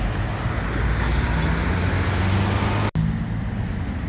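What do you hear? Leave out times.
Steady rumble of road traffic and vehicle engines.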